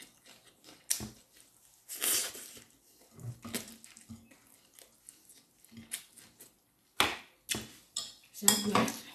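Eating by hand: fingers picking and scraping fried rice on a ceramic plate, with chewing. Irregular short clicks and rustles, with a louder cluster near the end.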